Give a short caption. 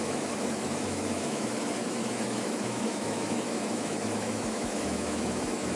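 Steady rush of wind and road noise over a bus's diesel engine running at highway speed, heard from inside the cab of an Ashok Leyland bus with a CRS engine, with an uneven low rumble underneath.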